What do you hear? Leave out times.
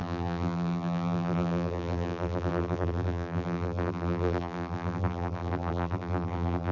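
Motorboat engine droning under way at speed while towing an inflatable tube, with the rush of the wake and wind buffeting the microphone.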